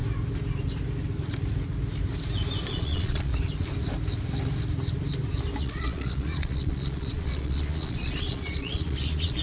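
Outdoor ambience with a rapid, even series of high animal chirps from about three and a half seconds in, over low rumble and a faint steady hum. A single sharp click sounds shortly after the start.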